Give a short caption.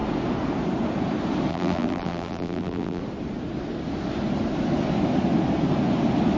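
Open sea washing against and into a ship's open hull opening, the noise swelling and ebbing in slow surges, with wind buffeting the microphone.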